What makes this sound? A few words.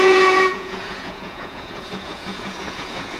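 steam locomotive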